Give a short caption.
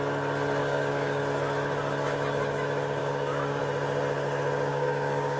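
Boat motor running at a steady, unchanging pitch, a constant drone.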